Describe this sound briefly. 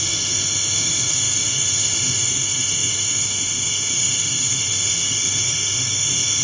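Small electric liquid-circulation pump running steadily, a hum and buzz with several steady high whining tones above it, while it pushes water and air through a hose into the tank.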